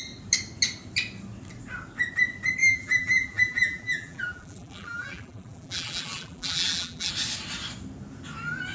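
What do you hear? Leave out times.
Cockatiel calling for attention.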